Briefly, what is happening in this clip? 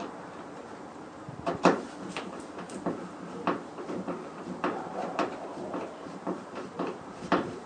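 Irregular clicks and knocks of a hand screwdriver and fingers working the screws along the bottom of a van's sliding-door trim panel.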